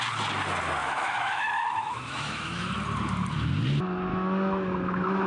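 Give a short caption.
Rally sprint cars driven hard on tarmac: engines revving up and down through gear changes and corners, with tyres squealing and skidding.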